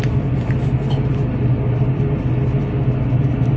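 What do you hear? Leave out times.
A steady low hum runs throughout.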